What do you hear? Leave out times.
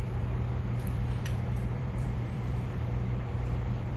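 Steady low machine hum of a workshop background, with a few faint light metal clicks as pushrods are slid down through the engine head into their tappets.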